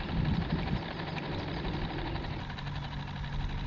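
A boat motor running steadily at low speed, a low even hum with no change in pitch.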